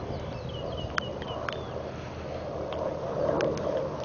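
Bird chirps in the first second and a half, with a few sharp knocks scattered through, the loudest about a second in, over a steady low outdoor background noise.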